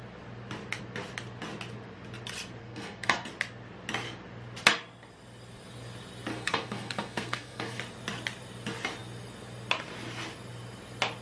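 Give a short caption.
Metal spatulas chopping and scraping ice cream on the frozen steel plate of a rolled-ice-cream pan.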